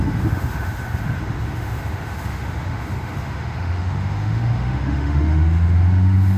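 A road vehicle's engine passing on the road, growing louder to a peak about six seconds in and then fading, over wind rumbling on the microphone.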